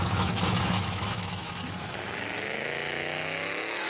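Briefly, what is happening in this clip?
Loud hot-rod and truck engines in a string of short cuts: a supercharged V8 rumbling as it pulls away, vehicles driving past with a falling pitch, and an engine revving up in pitch later on.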